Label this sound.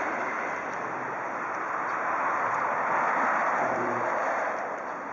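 passing car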